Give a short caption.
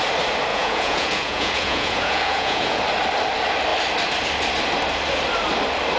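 Steady running noise heard inside a diesel railcar on the move: the rush and rumble of wheels on rail and the underfloor engine, with faint scattered clicks.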